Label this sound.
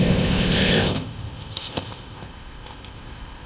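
engine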